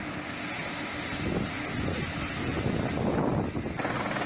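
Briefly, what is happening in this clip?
Helicopter rotor and turbine engine running, loud and steady.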